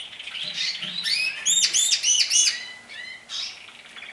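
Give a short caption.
Several male domestic canaries singing at once, long runs of rapid trills and chirps overlapping one another.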